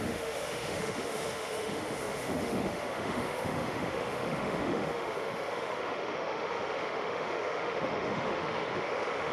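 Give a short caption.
Freight train of tank wagons hauled by electric locomotives rolling past on a curved line, a steady rumbling of wheels on rails.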